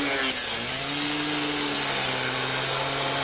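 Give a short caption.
Handheld two-stroke petrol cut-off saw grinding through steel with an abrasive disc, a high hiss over the engine note.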